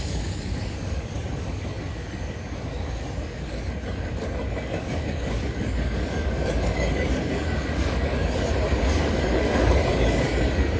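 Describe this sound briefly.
Loaded flatcars of a BNSF freight train rolling past: a steady rumble of steel wheels on rail, with wheels clicking over the rail joints.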